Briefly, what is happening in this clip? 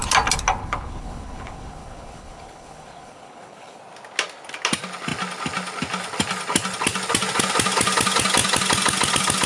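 A 1949 Petter A1 single-cylinder air-cooled stationary engine starting.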